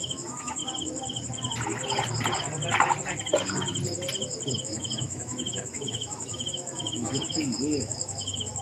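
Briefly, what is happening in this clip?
Night insects.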